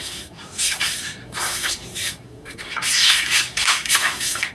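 Paper pages of a hardcover picture book being turned by hand: a series of short rustling swishes, loudest and busiest near the end, with a sharp snap of a page about four seconds in.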